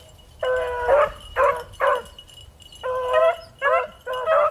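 Beagles baying in a run of short, repeated bawls as they work a scent line through the brush. After a brief lull at the start, the bays come in quick succession.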